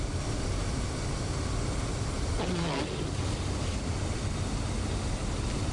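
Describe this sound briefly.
Inside a car driving through heavy snow.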